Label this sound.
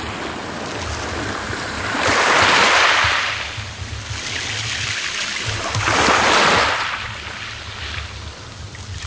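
sea waves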